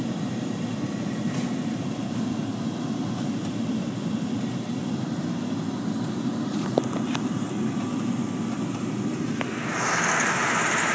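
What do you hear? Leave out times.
A 3830 self-propelled hay windrower running, its engine and sickle-bar header working, with the sickle driven by a freshly repaired wobble box.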